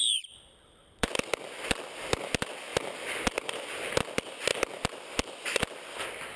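A short beep of a start signal, then about a second later rapid handgun fire, roughly three to four shots a second, as shooters knock bowling pins off their tables. The firing thins out near the end, with one more loud shot.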